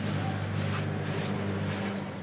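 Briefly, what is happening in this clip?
A soft grass broom sweeping a floor in repeated short swishes, over a steady low hum.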